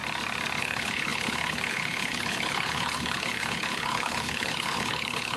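Woodland Mills TF46 Pro PTO-driven wood chipper running behind a tractor, chipping a branch fed into its infeed chute. It makes a steady mechanical whir with the tractor engine under it.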